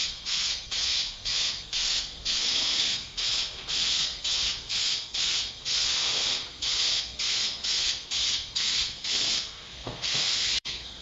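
Aerosol can of high-heat spray paint hissing in short bursts, about three a second, with a few longer sprays in between. The spraying stops abruptly near the end.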